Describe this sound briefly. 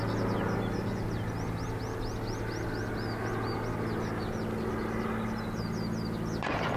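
Cessna T206H Turbo Stationair amphibian's turbocharged six-cylinder engine and propeller droning steadily as the floatplane climbs away, slowly fading.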